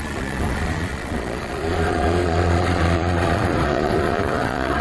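Motorcycle engine accelerating, its pitch rising steadily from about two seconds in, with heavy wind rush on the microphone.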